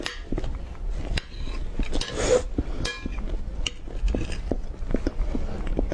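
Eating chocolate mousse cake: a metal spoon clinks sharply against the plate several times, with soft chewing and mouth sounds in between.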